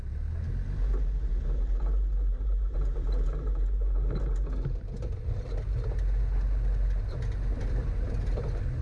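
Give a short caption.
A Toyota four-wheel drive driving over a rough lava-field dirt track, heard from a camera mounted outside on the bonnet. A heavy, steady low rumble of wind and road noise is broken by frequent knocks and rattles as the vehicle jolts over the rocks.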